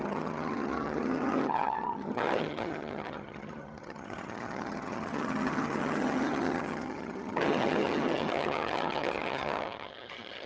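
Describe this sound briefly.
Small car driven off hard with tyres squealing in long skids.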